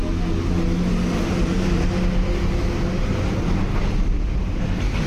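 Steady low rumble of motor vehicle traffic, with a faint hum of engines.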